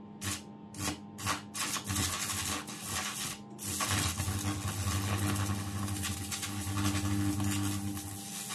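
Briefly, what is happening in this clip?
Carbon arc lamp.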